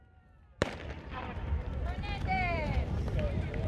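Outdoor track-meet ambience: a sharp click about a second in, then a voice calling out in a long falling shout over background chatter and a steady low rumble.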